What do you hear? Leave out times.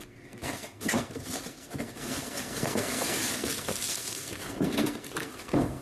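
Clear plastic bag crinkling and rustling as a full-size football helmet is worked out of it, with a few dull knocks from the box and helmet being handled.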